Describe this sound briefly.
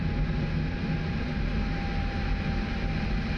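Diesel railcar running along the line, heard from inside the car: a steady low rumble of engine and wheels on rail with a faint steady whine.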